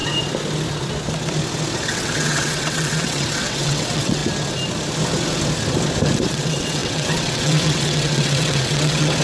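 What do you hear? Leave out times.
UAZ-469 engine running at low revs as the vehicle creeps down a steep rocky slope, growing steadily louder as it approaches.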